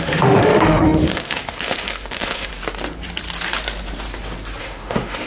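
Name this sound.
sack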